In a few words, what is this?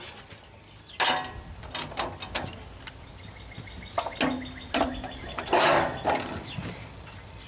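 sawmill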